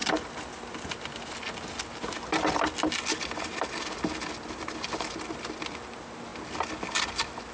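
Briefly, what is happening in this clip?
Hands pressing the Velcro-backed plate system into a nylon M1955 flak vest.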